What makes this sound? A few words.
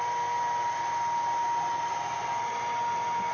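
hair dryer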